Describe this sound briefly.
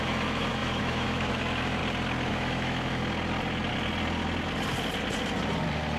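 Compact farm tractor's engine running under load as its front loader bucket scrapes and levels soil.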